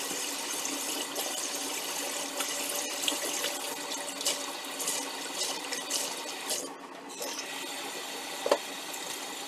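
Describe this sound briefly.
Kitchen sink tap running while dishes and glasses are washed by hand, turned on and off several times, with scattered clinks of glassware and dishes. A steady low hum runs underneath.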